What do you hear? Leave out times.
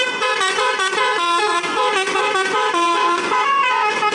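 Telolet horn on an Indonesian tour coach playing a fast tune of quickly changing notes as the coach passes.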